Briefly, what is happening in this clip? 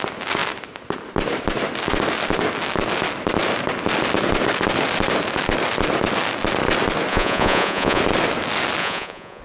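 Katan Special 1 firework battery, a 100-shot 25 mm cake, firing a rapid run of shots, with shells bursting into gold glitter and crackle.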